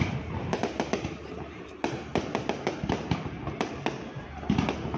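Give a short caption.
Fireworks display: aerial shells bursting one after another, many sharp bangs at irregular intervals over a steady low rumble.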